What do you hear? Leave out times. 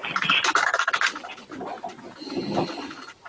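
Typing on a computer keyboard.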